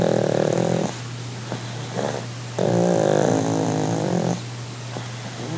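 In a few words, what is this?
dog snoring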